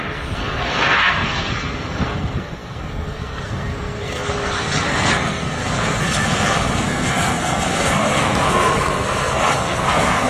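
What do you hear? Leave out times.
Gulfstream business jet's engines on landing approach, growing louder as it passes close, with a whine that slowly falls in pitch.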